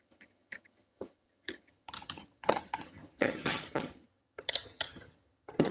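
Small screwdriver prying and scraping at the rubber screw covers on the plastic underside of an ASUS ROG Gladius III Wireless mouse, with the mouse shifting in the hands: light plastic clicks and taps, a few spaced ones at first, then quick clusters from about two seconds in.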